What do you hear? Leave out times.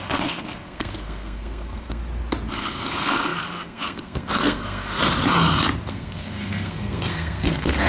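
Packing tape and a paper shipping label being picked at and torn off a cardboard box, with the cardboard flaps scraping and rustling as the box is pulled open; irregular small clicks and several short tearing rustles.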